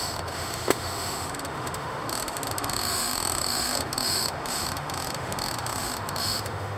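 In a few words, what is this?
crickets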